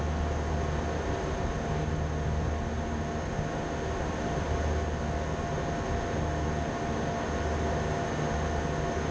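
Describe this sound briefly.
Steady machinery drone holding several steady tones over a hiss.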